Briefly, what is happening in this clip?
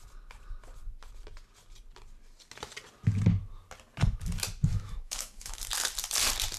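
Foil trading-card pack wrapper being handled, torn and crinkled.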